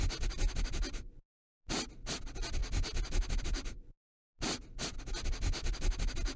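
A dog sniffing close to the microphone: rapid runs of quick, noisy sniffs, each run lasting about two seconds with a short break before the next, repeating evenly.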